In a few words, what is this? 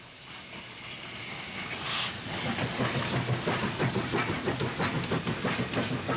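steam locomotive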